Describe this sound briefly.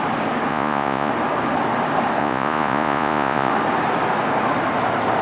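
Steady vehicle traffic noise.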